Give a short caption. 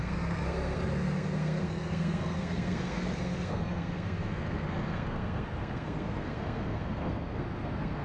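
John Deere 8430 tractor's six-cylinder diesel engine running steadily as the tractor drives along.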